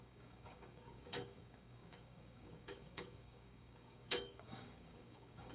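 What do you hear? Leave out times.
Sharp, irregular metal clicks of a ball-end Allen wrench against the screws of a stepper motor mount as the screws are worked in at an angle. About six clicks.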